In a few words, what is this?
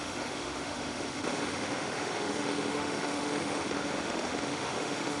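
aircraft engine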